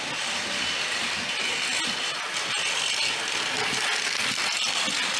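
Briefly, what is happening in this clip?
Rail King battery-operated toy trains running on their track: a steady whirring and rattling of small motors and gears.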